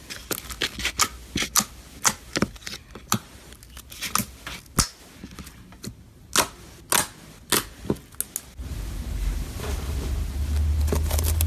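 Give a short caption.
Clear slime being pressed and squished, giving sharp, irregular pops and clicks as trapped air bubbles burst.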